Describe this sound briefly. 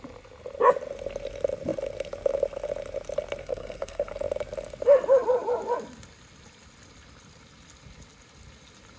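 Hot water running from a samovar's tap into a glass teapot.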